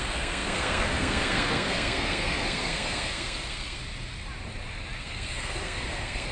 旗津區振興里, Kaoshiung City - Sound of the waves
In the beach, Sound of the waves